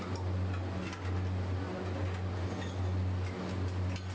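Egg mixture sizzling on a large flat iron griddle: an even hiss over a low hum, with one sharp click near the end.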